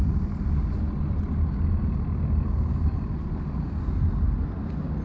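Steady low rumble of city street noise with traffic.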